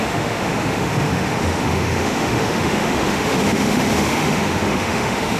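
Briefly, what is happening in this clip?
Sea waves washing steadily against a rocky shore, with some wind on the microphone.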